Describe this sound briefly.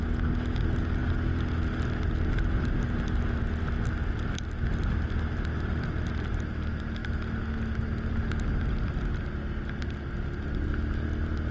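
Can-Am ATV engine running steadily while being ridden, its pitch shifting a little a couple of times, over a steady wet hiss with scattered small clicks.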